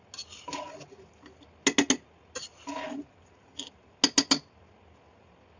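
Spatula knocking against a pan in quick clusters of three or four taps, about two seconds in and again past four seconds, with softer scraping and rustling between as cooked rice is stirred and mixed.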